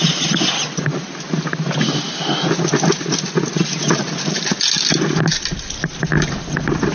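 Lure casting and retrieving from a small open boat: scattered clicks and knocks of the rod, reel and feet on the hull, with a short hiss about four and a half seconds in, over a low steady hum.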